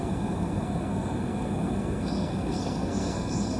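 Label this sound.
baseball catch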